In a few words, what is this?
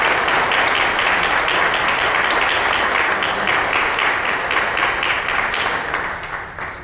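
applause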